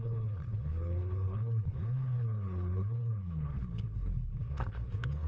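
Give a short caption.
Stand-up Jet Ski engine revving up and down as the rider carves turns, its pitch dropping and climbing several times.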